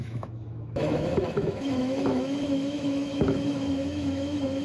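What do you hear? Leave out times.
Plastic cups, dome lids and a paper cup sleeve being handled on a counter: scattered taps, clicks and knocks over a steady low hum of café equipment.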